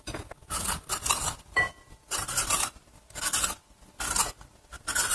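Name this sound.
knife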